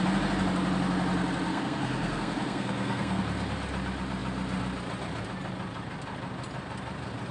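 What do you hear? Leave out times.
Six-wheeler mini dump truck's engine running as the truck is driven.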